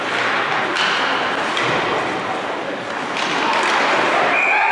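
Youth ice hockey game: a few sharp clacks of sticks and puck over steady crowd chatter in the rink. A held tone starts near the end.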